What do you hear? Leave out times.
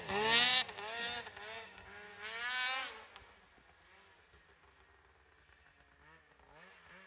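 600 RS race snowmobile's two-stroke engine revved hard as the sled pulls off through deep powder.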